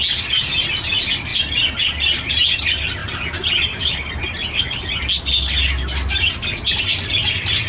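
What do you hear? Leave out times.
A flock of budgerigars chattering without a break: a dense twittering peppered with many short, sharp chirps.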